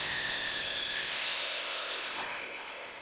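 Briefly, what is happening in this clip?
DeWalt miter saw cutting through a wooden board.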